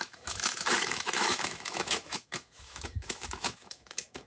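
Plastic trading-card pack wrapper being torn open and crinkled by hand: a run of irregular crackling rustles, loudest in the first second and a half, then sparser.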